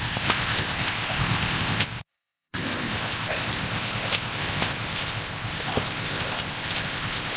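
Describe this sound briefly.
Heavy rain falling steadily on forest leaves and stone, a dense even hiss.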